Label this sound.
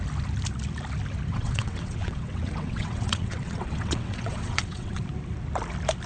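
sea waves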